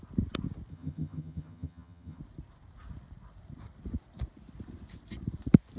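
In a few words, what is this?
horse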